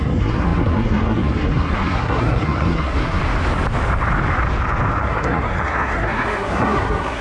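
Wind rushing over the microphone and the tyre rumble of a mountain bike descending a dirt trail at speed, with scattered knocks and rattles from the rough ground.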